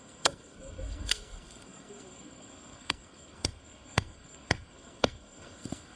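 Sharp wooden knocks from a machete chopping a bamboo stake to a point, then a stone hammering bamboo stakes into the ground, five blows at about two a second near the end.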